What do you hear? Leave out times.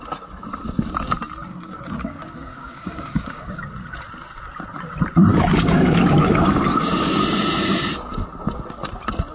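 Underwater scuba breathing.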